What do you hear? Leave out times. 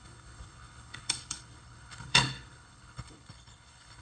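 Beef steak and green beans frying in butter in a nonstick pan, with a faint steady sizzle. A wooden spatula stirs the food and knocks against the pan a few times.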